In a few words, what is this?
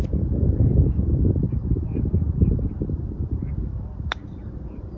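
wind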